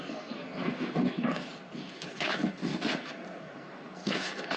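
Rubber inner tube being pushed and rubbed into a large muck-spreader tyre: a handful of short scuffs and thuds of rubber on rubber.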